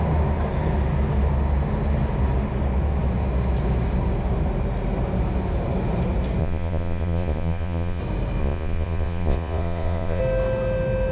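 Singapore MRT Circle Line train running, heard from inside the carriage: a steady low rumble with a few faint clicks. Near the end, several steady high tones come in.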